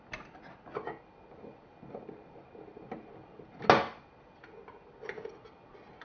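Screwdriver undoing the single screw that holds the front cover of a solar charge controller, a few light ticks and scrapes, with one sharp clack about four seconds in as the tool or cover knocks against the case.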